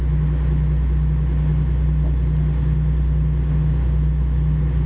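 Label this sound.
diesel engine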